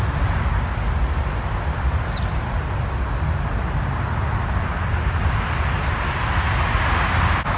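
Outdoor ambience: wind rumbling on the microphone over a steady hiss of distant traffic, the hiss growing a little louder near the end.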